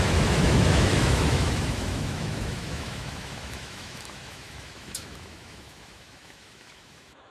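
Long rumble after a rock blast at road works, as rock and debris come down the slope, fading steadily over several seconds. A single sharp click comes about five seconds in.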